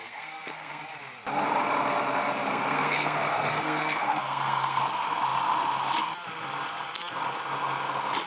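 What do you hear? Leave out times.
Two clicks.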